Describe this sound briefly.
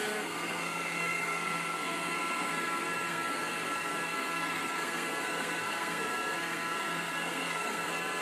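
Electric stand mixer running, its motor giving a steady whine as the flat beater works the batter in a steel bowl.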